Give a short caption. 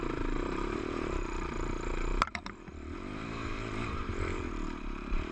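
Dirt bike engine running and changing pitch with the throttle as the bike is ridden over rough trail.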